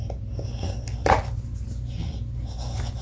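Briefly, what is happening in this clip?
Plastic phone case being worked off and back onto the phone right at its microphone: soft rubbing and small taps, with two sharp clicks.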